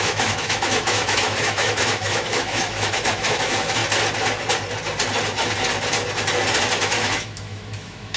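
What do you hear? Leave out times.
Long wooden chopsticks rapidly scraping and clattering against a nonstick frying pan as soft egg is stirred and the pan is jiggled, a fast continuous rattle.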